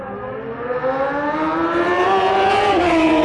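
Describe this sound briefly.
Two or more 1000 cc superbikes accelerating hard past at high revs. The engine note climbs.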